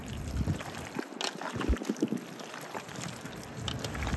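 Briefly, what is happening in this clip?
Gloved hands squeezing and turning beef tongue pieces in a wet marinade in a stainless steel bowl.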